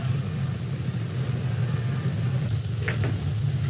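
Steady low hum and rumble of an early-1930s optical film soundtrack, with a few faint clicks about three seconds in.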